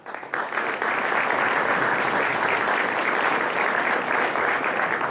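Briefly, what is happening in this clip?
Audience applauding.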